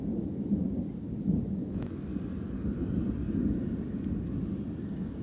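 Rolling thunder from a thunderstorm, a continuous low rumble that swells and fades in waves.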